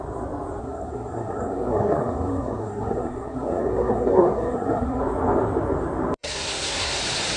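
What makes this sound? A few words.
traffic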